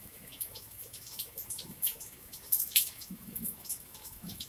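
Light rain, with irregular drips and small splashes of water falling onto wet pavement and puddles.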